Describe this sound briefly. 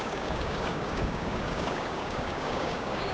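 Steady rush of water flowing through a channel, with faint splashes scattered through it.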